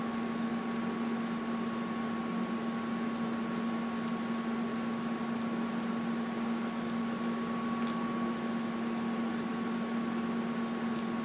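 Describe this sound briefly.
Arc of a Lincoln TIG200 Squarewave TIG welder burning steadily while filler is added to build up metal: a steady low hum with a fainter higher tone over an even hiss, with a few faint ticks.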